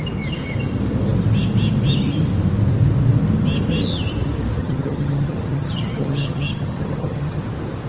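Small songbirds chirping in short, scattered calls, several notes sliding down in pitch, over a steady low background noise.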